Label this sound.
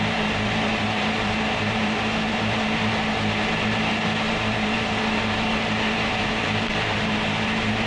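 hum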